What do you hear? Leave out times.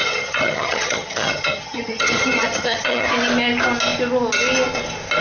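A metal spatula scraping and clinking against an aluminium pot while stirring sugar in hot, lightly sizzling oil as it browns.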